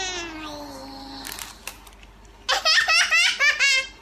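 A drawn-out voice gliding down in pitch, then, past halfway, a young girl's burst of quick, high giggling laughter, the loudest sound here.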